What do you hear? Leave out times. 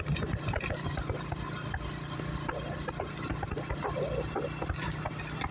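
Motorcycle engine running at a steady pace while riding, with frequent rattles and knocks from the rough road surface.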